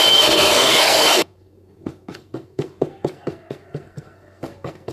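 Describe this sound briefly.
A spoon clinks and taps repeatedly against a small glass bowl while stirring.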